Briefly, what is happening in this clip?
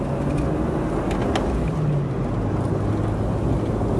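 Vehicle driving on a rough dirt road, heard from inside.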